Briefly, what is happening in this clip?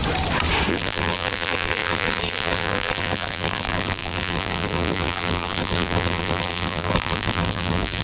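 A group of dogs moving about close by, with breathy panting and small clicks and scuffs of paws on pavement, in short irregular bursts.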